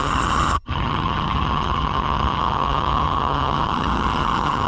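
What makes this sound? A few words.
ambient noise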